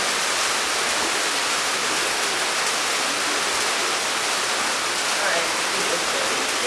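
Steady hiss of rain, even and unbroken, with faint voices coming in near the end.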